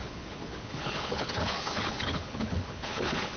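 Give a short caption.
Padded, insulated window-cover panels being handled and pressed into van window frames: scattered soft rustles, scrapes and light taps.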